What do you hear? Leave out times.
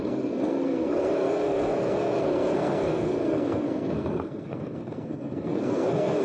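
Associated ESS-One sound unit in an RC truck playing a simulated engine sound through its speaker, revving up and down with the throttle.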